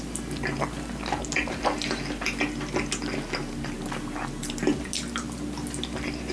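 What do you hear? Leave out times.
Close-miked wet eating sounds: lips smacking and soft sauce squelches with sharp mouth clicks as forkfuls of a cheesy white-sauce casserole are taken and chewed. A steady low hum runs beneath.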